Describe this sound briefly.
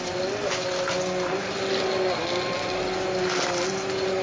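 Vacmaster upright vacuum cleaner running over carpet, its motor a steady whine that dips slightly in pitch now and then. Short crunches and crackles come through as bits of a dry debris mix are sucked up.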